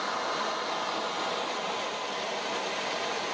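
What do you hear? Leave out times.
Handheld gas blowtorch burning with a steady hiss, heating small steel parts for oil blackening.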